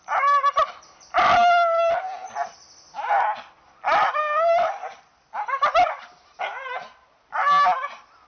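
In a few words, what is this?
dog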